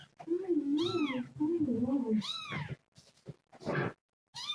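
Young kittens mewing, about four high calls that each rise and fall in pitch, with a lower wavering cat call underneath in the first half.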